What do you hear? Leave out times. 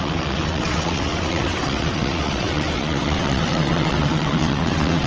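Diesel locomotive engine running with a steady deep drone, slowly growing louder.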